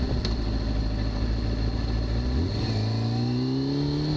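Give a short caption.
2003 Kawasaki ZX-6R's inline-four running through a full Hindle titanium exhaust, heard from the rider's seat with wind rush. The revs fall off as the rider slows.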